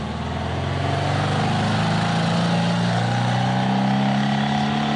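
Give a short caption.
Several classic cars, among them an Alfa Romeo Giulietta Sprint and a Porsche 356 cabriolet, drive past one after another, their engines accelerating away from a bend.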